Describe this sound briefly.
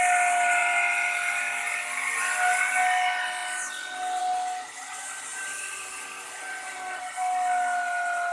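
A Crown CT11001 2100 W electric plunge router running at full speed while its bit cuts grooves in a wooden panel: a steady high-pitched whine with a hiss of cutting, its pitch wavering slightly.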